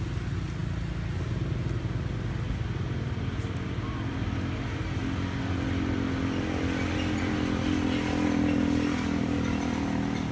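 An engine running steadily, growing louder in the second half.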